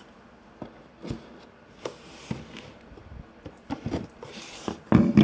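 Opening the cardboard box of an Xbox One controller by hand: scattered light scrapes, taps and rustles of the packaging, with a louder scrape and rustle about five seconds in.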